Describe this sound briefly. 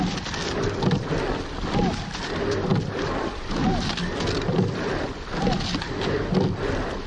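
Sculling boat rowed hard.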